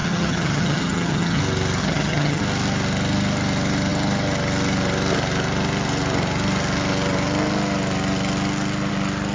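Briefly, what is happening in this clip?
Walk-behind rotary lawn mower's 140cc Tillotson single-cylinder four-stroke engine running under load as its blade cuts tall, thick grass, holding a steady pitch without bogging down.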